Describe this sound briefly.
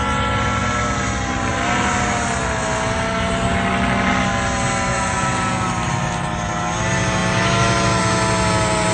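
Blackhawk 125 paramotor's engine and propeller droning overhead in flight.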